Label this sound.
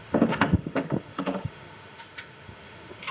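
metal brace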